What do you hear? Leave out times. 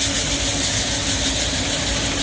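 Water spray from a hose nozzle hissing against an evaporator coil as it is rinsed clean, over a steady machine hum.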